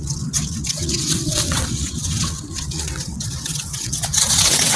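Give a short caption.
Rustling and crackling in dry leaf litter and twigs on a forest floor.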